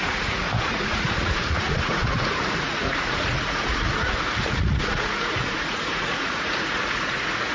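Naga statues spraying water as a fine mist: a steady, even hiss, with a few low thumps, the loudest about four and a half seconds in.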